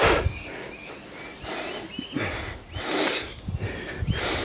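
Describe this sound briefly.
A person breathing hard while exercising, with three forceful exhales through the nose or mouth.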